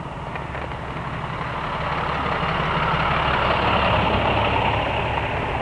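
Box truck's engine running at low speed close by, a steady low hum, with rushing traffic noise that swells to a peak about halfway through and then eases off.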